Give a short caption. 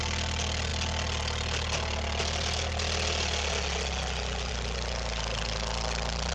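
Old skid steer's engine running, its note shifting several times as the throttle changes.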